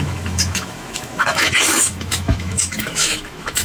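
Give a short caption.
Close-miked eating sounds: a man biting, sucking and chewing spicy braised fish straight off the fish held up on chopsticks, with many wet mouth clicks and smacks. A steady low hum runs underneath.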